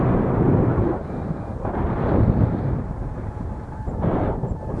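Airflow buffeting the camera microphone of a paraglider in flight: a low rumble that gusts and eases in surges, loud at the start, dropping a little after a second, rising again around two seconds, and surging briefly a little past four seconds.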